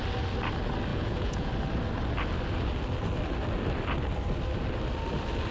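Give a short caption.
Wind buffeting the microphone over the rolling noise of a Onewheel GT-S riding a dirt track.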